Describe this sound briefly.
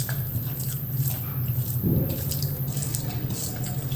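A person eating rice close to the microphone: wet squishing and smacking of chewing, with many small clicks, over a steady low hum.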